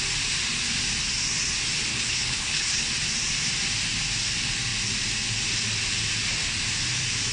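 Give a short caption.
Steady, even mechanical noise of an industrial steam boiler running: the burner firing and its combustion-air blower fan turning.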